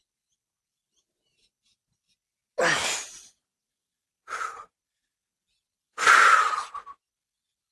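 A man exhales hard three times in heavy sighs of effort while holding a strenuous kneeling knee exercise. The first and last sighs are the longest and loudest, and a short one falls between them.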